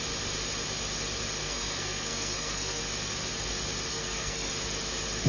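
Three-rail O-gauge model train running around the layout: a steady, even whirring hiss, with a single brief knock near the end.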